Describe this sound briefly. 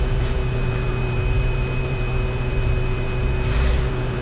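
Steady low electrical hum with a thin, faint high-pitched tone above it, and three faint soft rustles spread through it.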